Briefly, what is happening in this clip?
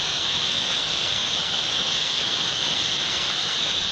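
Whitewater rushing steadily through a river rapid and play hole, a constant churning hiss of water.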